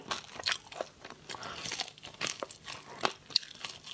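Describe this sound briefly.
Person biting into and chewing crispy-crusted pork belly: a dense run of sharp crunches.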